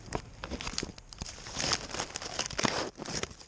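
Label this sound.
cat movement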